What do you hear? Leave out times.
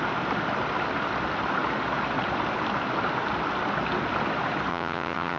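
Shallow creek running over a stony riffle, a steady, unbroken babble of water.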